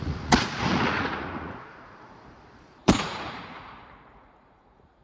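Two rifle shots from a Saiga semi-automatic rifle, about two and a half seconds apart, each followed by a long echo that dies away over a second or two. These are test shots at about 100–120 m to check a newly fitted red-dot (collimator) sight.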